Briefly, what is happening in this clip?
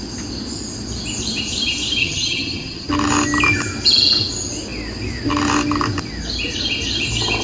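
Birdsong: several birds chirping and calling over one another, many short high chirps with a few louder calls.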